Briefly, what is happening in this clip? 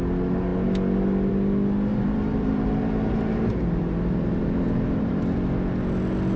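Volkswagen Golf GTI TCR's turbocharged 2.0-litre four-cylinder engine under hard acceleration, heard from inside the cabin.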